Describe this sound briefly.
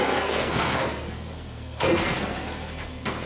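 Yanmar SV18 mini excavator at work: its diesel engine runs steadily underneath while the steel bucket scrapes and bangs into broken floor and rubble.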